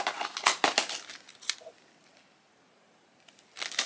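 Small plastic items being handled: crinkling and clicking of a card of plastic hair clips and a little plastic container, a quick flurry of clicks for about two seconds, a short pause, then more clicks near the end.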